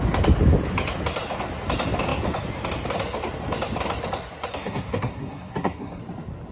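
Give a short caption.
Rapid Marine Liner electric multiple-unit train passing close by. The running noise builds.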